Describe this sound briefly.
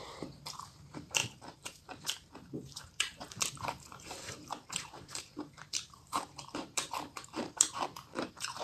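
A person chewing and crunching raw mizen leaves with spicy pork fry and rice close to the microphone: a continuous run of many small crunches and clicks.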